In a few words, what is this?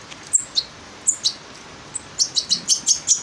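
goldfinch chick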